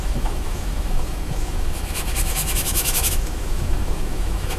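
Watercolor brush scrubbing paint across vellum-surface mixed-media paper, a scratchy brushing in two stretches: one from about one and a half seconds in lasting over a second, another starting near the end.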